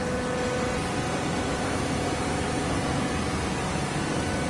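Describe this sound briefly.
Horizontal hydraulic baler for shredded paper running.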